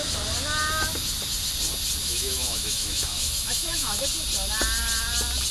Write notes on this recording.
In the parking lot, Off work, Traffic sound, Cicadas, birds sound